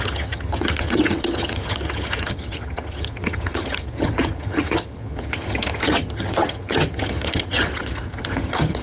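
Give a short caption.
Hands squishing, stretching and poking a large mass of glossy slime: irregular sticky crackles and sharp pops.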